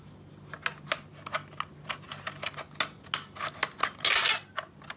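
Sharp plastic clicks and rattles from handling a toy-grade drone remote controller and folding out its phone-holder arms, with a louder scraping rub about four seconds in.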